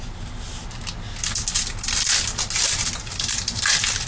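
A trading card pack wrapper being torn open by hand, with sharp crinkling crackles that start about one and a half seconds in and peak twice.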